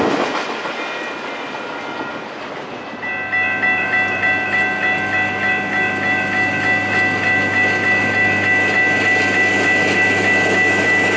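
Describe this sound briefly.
A freight train of autorack cars passing close by.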